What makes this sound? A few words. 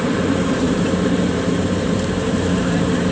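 combine harvester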